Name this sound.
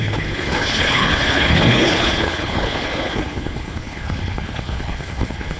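car engine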